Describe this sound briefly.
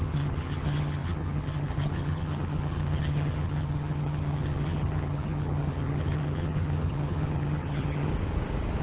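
Steady rumble of road traffic, a continuous low hum without distinct passing vehicles.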